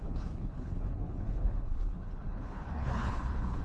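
Motor vehicle running with a steady low rumble; a brief rushing noise swells about three seconds in.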